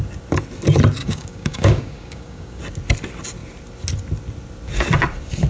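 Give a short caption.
An RC crawler's transmission being handled and pressed into its plastic chassis: irregular clicks, taps and knocks of hard parts against each other.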